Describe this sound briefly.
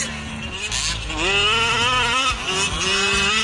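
Large-scale RC off-road trucks racing on dirt, their motors whining up and down in pitch as the drivers open and ease the throttle, with more than one motor heard at once.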